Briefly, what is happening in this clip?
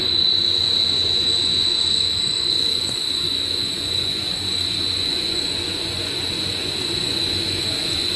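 Twisting and cabling machinery on a LAN cable production line, running steadily with a constant high-pitched whine over a low running noise.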